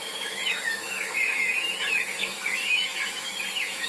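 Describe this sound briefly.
Many small birds singing at once: a continuous chorus of overlapping warbling and chirping phrases.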